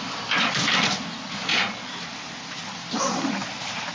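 An upright piano being shifted by movers on a truck's metal liftgate: three short bursts of scraping and creaking, about half a second in, near two seconds, and just past three seconds.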